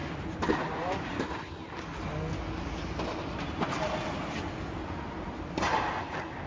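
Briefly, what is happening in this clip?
Tennis balls being struck by racquets in a rally.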